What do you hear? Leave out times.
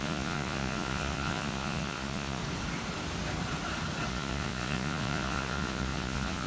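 Steady low rumble of background machinery or traffic noise, with a faint steady high hum above it.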